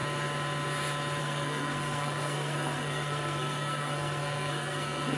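Steady electrical hum, low and unchanging, with a few faint steady higher tones over it and no distinct scraping or cutting sounds.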